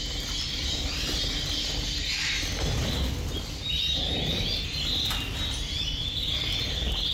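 Caged canaries chirping and twittering in high, short trills, which grow busier from about halfway in.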